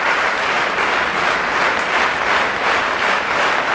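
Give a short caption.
Theatre audience applauding steadily, a dense unbroken clapping.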